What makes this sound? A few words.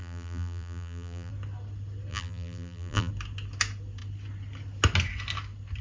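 electric kettle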